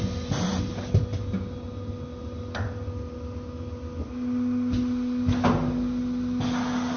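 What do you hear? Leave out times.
Semi-automatic pneumatic paper baking-mold forming machine working: a steady hum with short hisses of air and clicks and knocks from the press.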